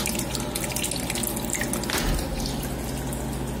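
Aquarium water faintly trickling and dripping, with a low steady hum underneath.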